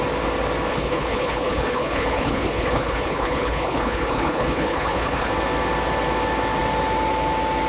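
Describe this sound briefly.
East Force EF 2790-BC centrifugal wet shell transport fan and its 40 HP two-pole three-phase motor running steadily at 3000 RPM.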